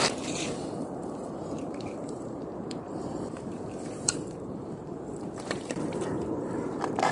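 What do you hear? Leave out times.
Hands scraping and squelching through wet sand and seagrass in shallow water while picking up small sikad-sikad sea snails, under a steady low noise.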